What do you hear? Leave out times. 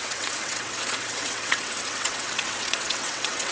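Bicycle riding along a paved trail, heard from a camera on the moving bike: a steady rushing noise with scattered rattling clicks.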